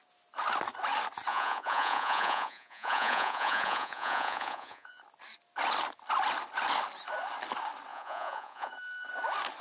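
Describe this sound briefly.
WLtoys 10428 RC truck's electric motor and gears whirring as it drives over rough forest ground, with repeated knocks and rattles from the chassis bouncing over sticks and bumps.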